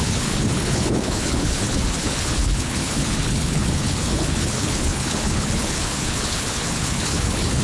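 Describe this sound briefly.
Thunder rumbling, swelling and fading in rolls, over the steady hiss of rain.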